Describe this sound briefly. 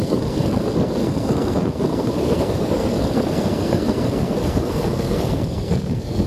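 Steady wind buffeting on a helmet-mounted camera's microphone while riding a Junak M12 Vintage 125 cc motorcycle at road speed, with the bike's engine and road noise blended in underneath.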